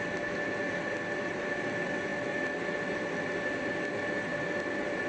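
TIG welding arc burning steadily: a continuous hiss with a constant high-pitched whine over it.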